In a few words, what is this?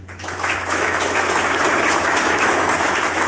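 audience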